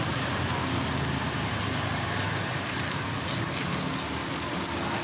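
Takoyaki batter and oil sizzling on a hot takoyaki griddle, a steady crackling hiss, with a low rumble underneath.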